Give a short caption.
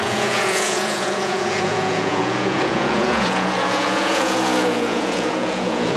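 Racing cars' engines passing at speed, loud and continuous.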